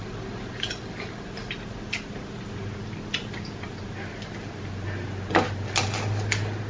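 Cooked crab leg shell cracking and snapping as it is pulled apart by hand: scattered, irregular sharp clicks and cracks, the loudest two a little past halfway.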